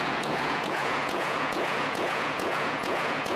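Handgun shots fired in quick succession at an indoor shooting range, about two a second, over a dense steady din of echoing gunfire from the range.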